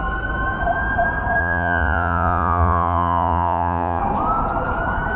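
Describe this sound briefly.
Emergency vehicle siren wailing in slow cycles.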